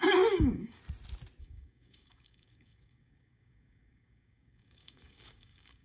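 Jewelry being handled on bubble wrap: plastic crinkling with light clicks and clinks of beads and a gold chain-link bracelet. About half a second in there is a brief pitched vocal-like sound with a couple of thumps, the loudest moment.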